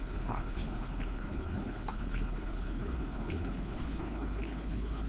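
A metal spoon stirring gumbo in a metal camp pot, giving a few faint light clinks, over a steady high-pitched trill and a constant low rumble.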